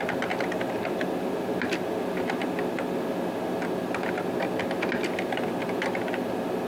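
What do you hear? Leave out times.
Typing on a computer keyboard: bursts of key clicks as a command is entered at the terminal.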